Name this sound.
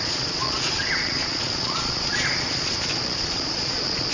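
insects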